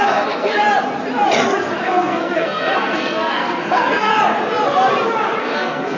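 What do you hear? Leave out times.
Spectators' overlapping voices chattering in a large gymnasium, a steady hubbub of many people talking at once.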